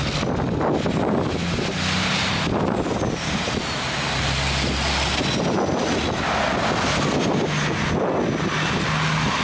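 Peterbilt 389 semi-truck's diesel engine under load, running loud, its note stepping up and down in pitch a few times.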